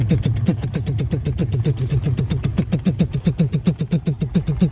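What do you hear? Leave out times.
Toy twin-propeller military plane running, its propellers spinning: a low hum.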